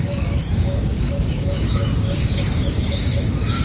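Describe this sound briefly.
Outdoor evening ambience of birds calling: many short, sharply falling high chirps.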